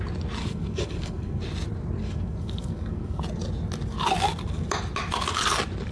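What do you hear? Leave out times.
Chewing pieces of red brick close to the microphone: a steady run of gritty crunches.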